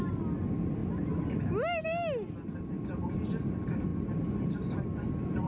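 Steady low rumble of an airliner cabin, the engines and airflow heard from a passenger seat, with a faint steady hum over it. A brief high voice rises and falls about one and a half seconds in.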